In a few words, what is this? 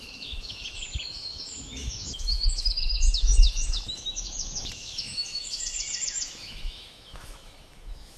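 songbird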